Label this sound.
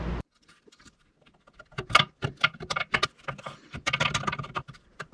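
drill press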